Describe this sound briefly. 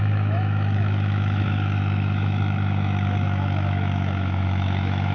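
Massey Ferguson 8055 Magnatrak tractor's diesel engine running steadily under load while it pulls a loaded trailer, its note holding almost the same pitch with only slight shifts.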